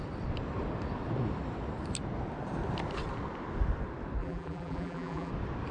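Steady wind noise buffeting the microphone by the sea, with a stronger low gust about three and a half seconds in. A few short, sharp clicks sound about two, two and a half and five and a half seconds in.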